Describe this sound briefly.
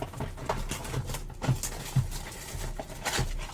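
Plastic shrink wrap crinkling and cardboard being handled as a sealed trading-card hobby box is unwrapped and opened, with its foil-wrapped packs set down on a table mat. Irregular crackles and rustles with scattered sharp knocks.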